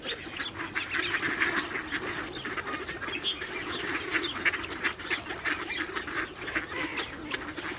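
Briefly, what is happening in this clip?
A large flock of mallards quacking and chattering continuously, many birds calling over one another.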